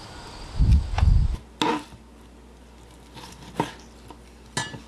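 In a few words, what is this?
sizzling meat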